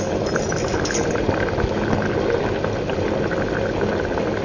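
A pot of chana dal and vegetable curry under a perforated steel lid, bubbling steadily as it boils. A few brief high hisses come in the first second or so.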